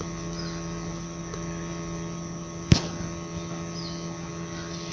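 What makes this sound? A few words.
hum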